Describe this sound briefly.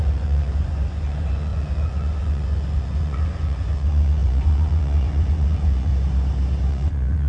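Steady low rumble of harbour background noise, with a faint thin high whine over parts of it. The rumble shifts abruptly several times.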